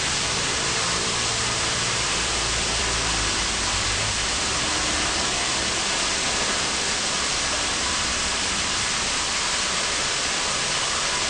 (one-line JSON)
{"title": "Binckhorstlaan, Den Haag - White Box", "date": "2012-02-06 18:25:00", "description": "A strange white box with a ventilation opening on both sides. Water seemed to be running inside.\nRecorded using a Senheiser ME66, Edirol R-44 and Rycote suspension & windshield kit.", "latitude": "52.06", "longitude": "4.34", "altitude": "2", "timezone": "Europe/Amsterdam"}